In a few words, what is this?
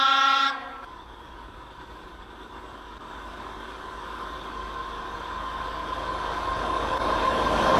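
train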